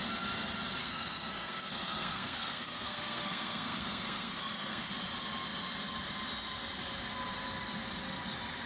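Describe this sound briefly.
Dassault Falcon 900EX business jet taxiing, its three Honeywell TFE731 turbofans whining at taxi power.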